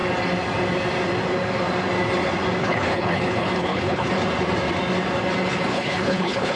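Double-stack intermodal freight cars rolling past at steady speed, their steel wheels running on the rails with a continuous, even noise.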